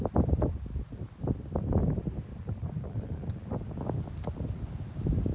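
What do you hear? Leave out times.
Wind buffeting the microphone in gusts: a low, rumbling noise that swells and fades irregularly.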